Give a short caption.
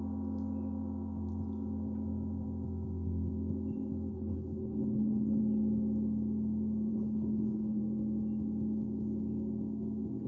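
A gong ringing in a sustained wash of many overlapping low tones, slowly swelling and ebbing without distinct strikes.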